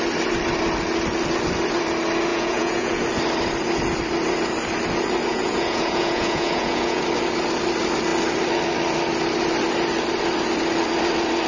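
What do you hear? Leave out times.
Wood lathe running steadily with a flat scraper held on the tool rest cutting a spinning wooden stair baluster: a continuous scraping of steel on wood over the machine's steady drone.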